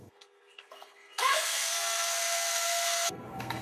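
National countertop blender's motor spinning up with a rising whine about one and a half seconds in, running steadily for about two seconds as it blends liquid cake batter, then switched off.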